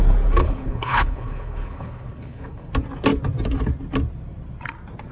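Hands fitting an Android head unit and its cables into a car dashboard opening: irregular plastic clicks, knocks and scrapes, with a dull thump near the start.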